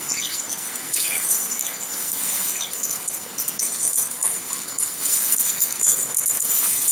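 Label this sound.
dog chewing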